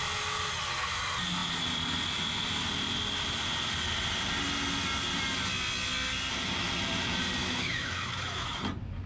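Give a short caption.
Skilsaw electric circular saw running and cutting through a wooden boat rail.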